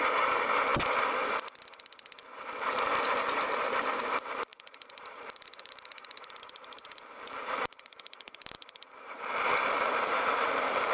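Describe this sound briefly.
Hot steel plate being worked with a hammer on an anvil: runs of many quick sharp taps alternate with stretches of steady rushing noise.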